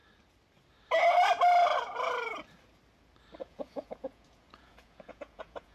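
Shamo gamefowl rooster crows once, loud and about a second and a half long, followed by a run of short quick clucks, about four a second.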